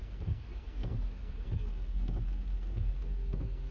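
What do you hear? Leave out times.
Heavy rain falling on a car's roof and windscreen, heard inside the cabin.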